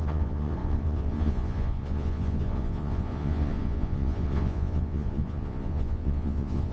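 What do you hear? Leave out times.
1960s KONE high-rise traction elevator, modernized by WPM, running in its shaft: a steady low rumble and hum heard from inside the car.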